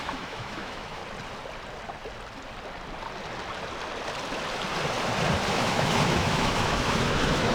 Soundscapes > Nature
The Normandy sea 3
English Channel sea from normandie, Granville. Recorded on December 31, 2025 with Stogie's microfon in a ZOOM F3.
beach, ocean, sea, water, waves